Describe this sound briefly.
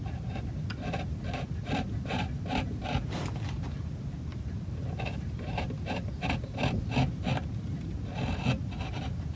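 Small hand carving tool cutting fine detail into walnut.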